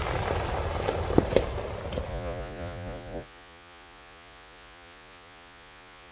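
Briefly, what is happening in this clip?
Jeep Wrangler driving past on a gravel road: engine and tyres crunching on gravel, growing louder to a peak as it passes, with a few sharp clicks of stones.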